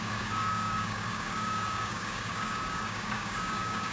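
Vehicle backup alarm beeping steadily, a single-pitched beep about once a second, over the steady low drone of heavy-equipment diesel engines.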